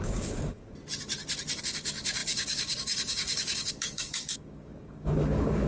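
Hand spice grinder being turned over the bowl: a fast, even run of dry clicks lasting about three and a half seconds, with a few louder clicks near the end.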